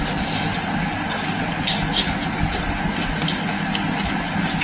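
Eating sounds: soft chewing and scattered short mouth clicks and smacks as rice and curry are eaten by hand, over a steady low hum.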